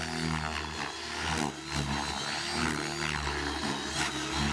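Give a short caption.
Align T-Rex 600E electric RC helicopter flying aerobatics: its rotor noise and high motor whine keep rising and falling in pitch as it swoops and passes overhead.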